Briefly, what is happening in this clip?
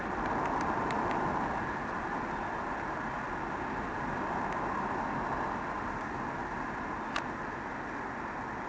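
Steady road noise of a car driving at an even speed, heard from inside the cabin, with a few faint clicks.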